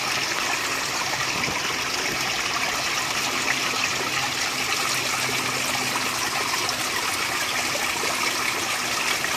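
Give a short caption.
A small woodland stream trickling over rocks, a thin fall of water running past icicles.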